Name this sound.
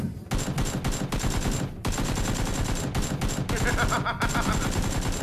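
gunfire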